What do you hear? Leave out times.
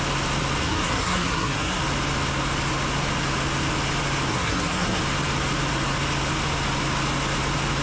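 Helicopter in flight: a loud, steady engine and rotor drone with a strong low hum that does not change.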